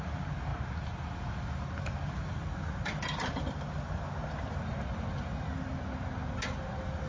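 A 6.0-litre V8 truck engine idling with a steady low rumble. A quick cluster of sharp clicks comes about three seconds in, and a single click about six and a half seconds in.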